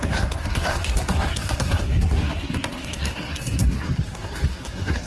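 Horse loping around a dirt round pen: a run of dull hoofbeats on the soft arena footing.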